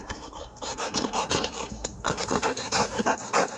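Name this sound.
dog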